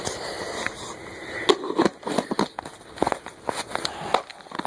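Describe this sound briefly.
Cat crunching dry kibble from a bowl.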